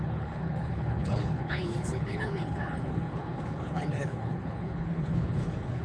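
Steady road and engine noise inside the cabin of a moving car, with faint voices now and then.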